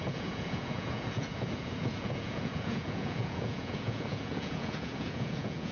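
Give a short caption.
A freight train's long rake of cement tank wagons rolling past at speed, the wheels clattering steadily over the rail joints.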